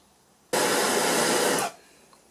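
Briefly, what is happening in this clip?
Handheld rotary tool cutting a circle out of a plastic storage tote lid.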